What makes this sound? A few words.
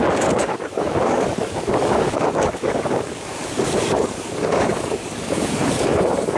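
surf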